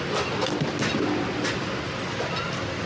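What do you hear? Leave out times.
A few sharp knocks of baseballs in a batting cage, balls from a pitching machine striking as the batter swings.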